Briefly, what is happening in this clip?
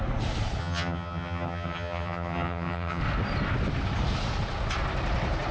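Kaiser 6x6 five-ton military truck's engine running as it drives through shallow water, a steady low rumble.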